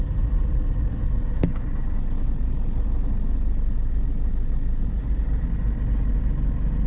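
Low, steady rumble of a car's engine and road noise heard from inside the cabin while the car moves slowly in heavy traffic. There is a single sharp click about one and a half seconds in.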